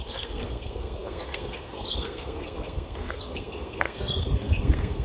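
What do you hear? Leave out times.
Marsh warbler singing: a fast, varied string of short high chirps and whistles running on without a break.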